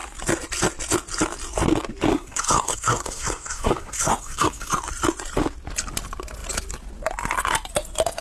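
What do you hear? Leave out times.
Hard ice cubes being bitten and chewed, a fast, continuous run of sharp crunches and crackles with brief pauses.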